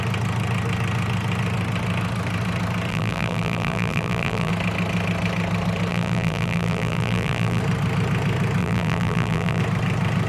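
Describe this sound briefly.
Yanmar 4JM four-cylinder marine diesel engine idling with a steady, even diesel clatter.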